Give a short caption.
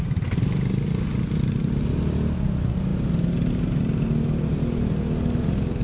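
Honda Beat scooter's small single-cylinder engine running steadily through a ride.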